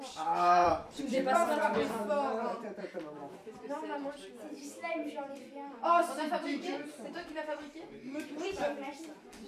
Lucé, France - Children playing during christmas time
During christmas time in Chadia's home, children are loudly playing.
28 December 2017, 21:00